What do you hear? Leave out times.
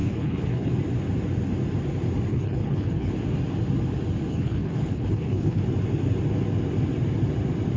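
Jet airliner cabin noise heard from a window seat: a steady low rumble of engines and rushing air as the plane descends on approach.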